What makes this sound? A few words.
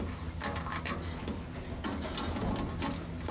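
metal clinks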